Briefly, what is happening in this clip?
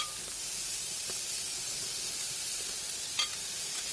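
Marinated chicken wings sizzling on the hot grates of a gas grill as leftover lemon-pepper marinade is spooned over them, a steady hiss with a couple of faint clicks.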